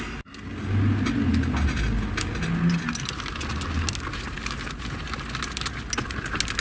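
Light, scattered clicks and clinks of small metal parts handled by hand: the steel cross-slide feed screw and its bracket and aluminium dial being turned and drawn apart, with a few dull bumps in the first half.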